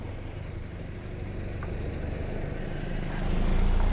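Low engine rumble from a passing vehicle, growing louder about three and a half seconds in and easing again near the end.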